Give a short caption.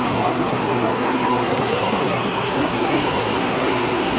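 Taiwan High Speed Rail 700T bullet train running through a station at speed: a steady rushing roar of wheels and air.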